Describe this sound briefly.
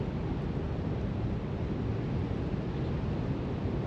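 Steady rush of fast, turbulent river water churning below a dam's open spillway gates.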